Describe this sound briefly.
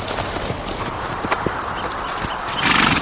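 Horses.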